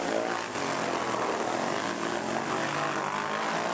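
Several ATV (four-wheeler) engines revving hard, their pitch rising and falling.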